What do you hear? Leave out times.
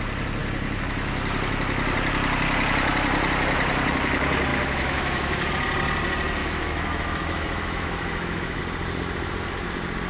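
Road traffic passing in a steady rumble.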